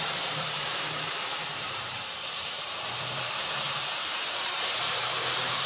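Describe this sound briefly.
HO-scale model train running on sectional track: the locomotive's small electric motor whirring and the wheels of the locomotive and freight cars rattling over the rails. The sound is steady, swelling and easing gently as the train goes around the oval.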